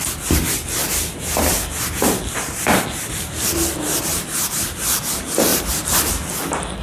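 A whiteboard duster rubbed back and forth in quick strokes, wiping marker writing off the board, with a few soft knocks. The strokes stop about a second before the end.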